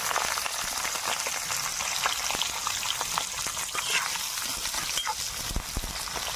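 Brinjal (eggplant) pieces frying in hot mustard oil in a kadai: a steady, crackling sizzle.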